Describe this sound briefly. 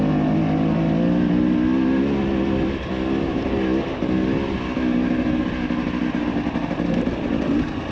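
Husqvarna TE300i 300 cc two-stroke enduro motorcycle engine riding a dirt trail, its pitch rising and falling over and over as the throttle is worked on and off.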